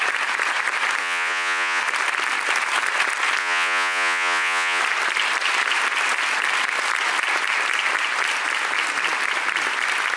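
Audience applauding steadily. It fades in quickly at the start.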